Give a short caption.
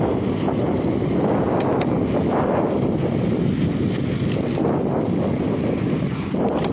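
Steady wind rush buffeting the microphone of a camera riding on a moving bicycle.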